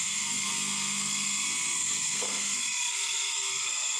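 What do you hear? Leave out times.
A salvaged water-pump electric motor with a drill chuck on its shaft, used as a homemade bench drill, is switched on after a few light taps and runs steadily.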